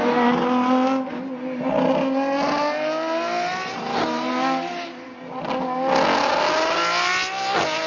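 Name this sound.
race car engine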